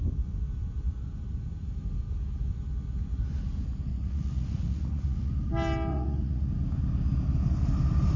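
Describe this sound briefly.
Freight train passing.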